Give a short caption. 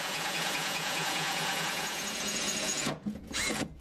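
Cordless Ryobi drill spinning a large hole saw, cutting steadily through an epoxied mahogany plywood wall panel.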